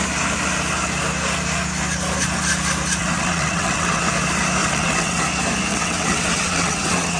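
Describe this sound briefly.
Small gas engine of a pressure washer running steadily, with the hiss and splatter of a rinse stream from the wand hitting the soffit, gutter and siding.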